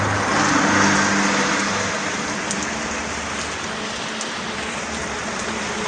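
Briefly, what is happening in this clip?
Steady rain falling on a street and garden.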